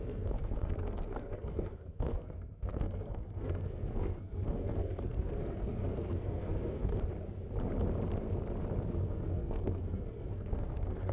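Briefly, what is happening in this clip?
Wind rumbling across the microphone of a handlebar-mounted camera, with a bike's knobby tyres rolling and rattling over a rough dirt trail.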